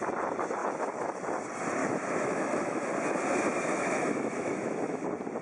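Twin-engine jet airliner passing low overhead on final approach with its landing gear down, its engine noise loud and steady and swelling to its loudest around the middle as it goes over.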